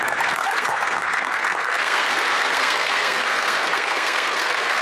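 Members of parliament applauding: many hands clapping at once in a steady, sustained round of applause.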